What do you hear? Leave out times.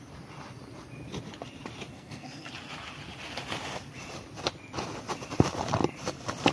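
Paper food wrapper and a small plastic bag crinkling and rustling as they are handled during a meal.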